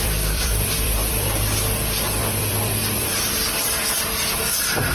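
Niigata SPN 40 horizontal machining centre's rotary table turning a tombstone fixture: a low motor hum over a steady hiss, the hum stopping about three and a half seconds in.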